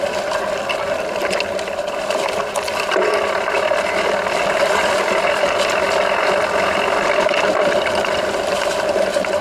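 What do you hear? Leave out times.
Mountain bike riding over a leaf-covered dirt trail: a continuous rattle and rolling noise, broken by many sharp knocks from bumps.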